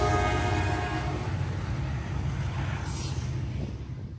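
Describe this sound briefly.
Norfolk Southern diesel freight locomotives passing close by and sounding their air horn.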